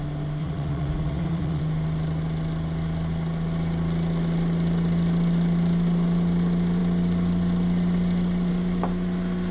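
Bedini motor with a six-magnet ferrite rotor running, its pulsed coil making a steady hum. The hum rises slightly in pitch and grows a little louder over the first half as the rotor is tuned back up to speed, then holds steady.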